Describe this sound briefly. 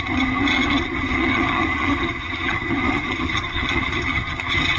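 Subaru Impreza rallycross car's turbocharged flat-four engine pulling hard at racing speed, heard from inside the caged cabin. The engine and road noise are loud and nearly constant, with two brief dips in loudness.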